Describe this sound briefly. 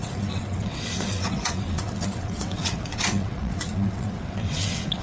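Irregular light clicks and taps of hard plastic and wiring being handled as wires are tucked back into a rice cooker's plastic housing, over a steady low hum.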